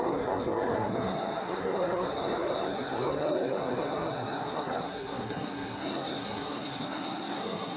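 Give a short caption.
F-35 fighter's jet engine heard from the ground as it flies a display pass: a broad, steady rumble that slowly fades as it moves away, with a thin, steady high whine above it.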